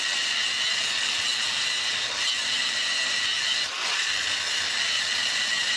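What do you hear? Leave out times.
Angle grinder with a cutting disc cutting into the steel casing of a fridge compressor: a steady high-pitched whine that runs on continuously, with a few brief dips as the disc's load eases.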